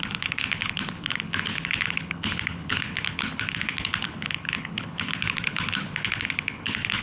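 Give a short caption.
Steady fast typing on a Percent Studio Luna80 mechanical keyboard: a dense stream of keystroke clicks, broken by a couple of brief pauses.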